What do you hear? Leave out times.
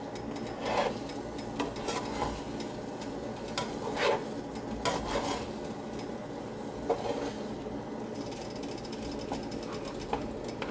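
Slotted spatula scraping and tapping scrambled eggs around a nonstick frying pan, scattered light clicks over a steady hum.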